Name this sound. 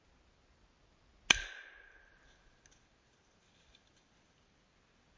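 shotgun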